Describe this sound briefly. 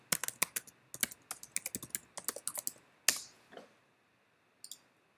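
Computer keyboard and mouse clicking.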